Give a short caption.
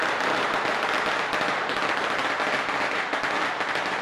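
A long string of firecrackers going off: a dense, rapid, unbroken crackle of small explosions.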